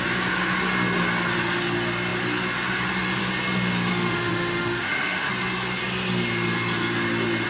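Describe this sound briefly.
1958 Hoover Junior 1334 upright vacuum cleaner running steadily as it is pushed back and forth over carpet. Its motor hum wavers slightly in pitch with the strokes.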